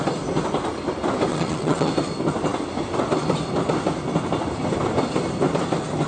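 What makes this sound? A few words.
freight train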